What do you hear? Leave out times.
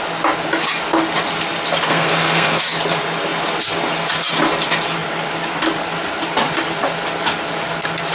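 Aluminium tubes of a toilet safety frame knocking and clinking against each other and the table as the frame is assembled by hand, with clips clicking onto the crossbars: many sharp, irregular clacks.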